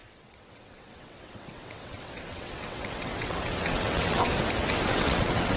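A crackling hiss with scattered clicks that grows steadily louder over several seconds, then cuts off suddenly.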